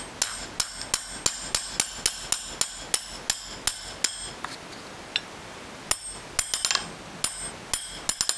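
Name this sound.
hammer and punch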